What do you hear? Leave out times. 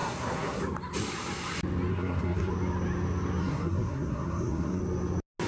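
Fairground ride machinery running with a steady low hum, broken by loud bursts of air hissing.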